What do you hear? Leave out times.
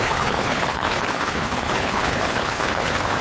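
Steady rain falling: an even hiss made of many small drop strikes, with no let-up.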